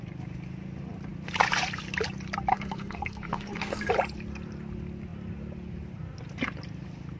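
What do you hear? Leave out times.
Hands splashing and scooping in shallow muddy water while grubbing for fish in the mud, in irregular bursts of sloshing and dribbling.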